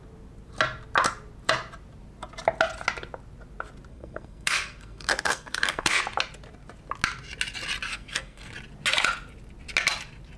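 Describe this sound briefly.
Thin plastic jelly cups being squeezed and their lids and plastic peeled off: dense, irregular crinkling and crackling of the plastic, with sharp clicks and taps against the table.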